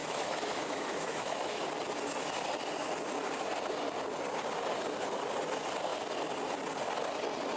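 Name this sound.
freight train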